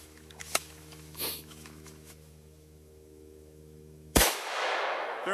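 A single shot from an 18-inch-barrel AR-15 firing a .223 Remington 60-grain V-Max handload about four seconds in: one sharp crack with an echo that fades over about a second. A steady low hum runs underneath before it.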